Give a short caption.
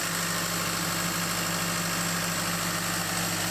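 John Deere 4239 four-cylinder diesel engine running steadily.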